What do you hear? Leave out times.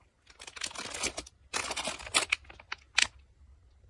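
Clear plastic packaging crinkling and rustling as sealed merchandise is picked up and handled, in three spells with short pauses between.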